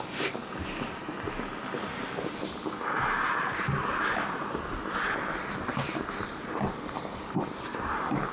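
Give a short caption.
Handheld garment steamer hissing in uneven bursts as steam is passed over a pinned crochet square, with a few light knocks.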